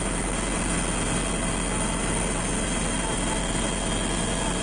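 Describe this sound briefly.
Steady engine and airflow noise of an aircraft in flight, heard from inside the cabin, with a few constant whining tones over a loud, even rush.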